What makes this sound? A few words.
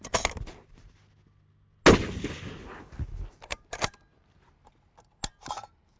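rifle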